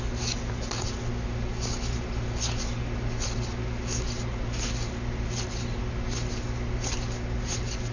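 Panini Classics football trading cards sliding against one another as a stack is flipped through by hand, a soft swish each time a card moves, with one sharp tick a little under a second in. A steady low hum runs underneath.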